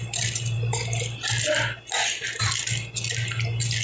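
Spoon stirring a chickpea salad with yogurt dressing in a glass bowl: irregular wet squishing and scraping strokes, with one sharper knock a little over halfway through.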